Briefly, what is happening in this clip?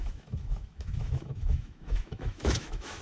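Footsteps and handling noise.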